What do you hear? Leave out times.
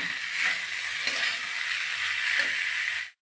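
Metal spatula stirring and scraping soaked poha in a metal kadhai over a steady sizzle of frying, with a few sharp scrapes and knocks against the pan.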